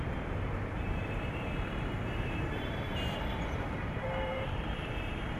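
Steady rumble of dense city road traffic, with a faint short horn-like tone a little past halfway.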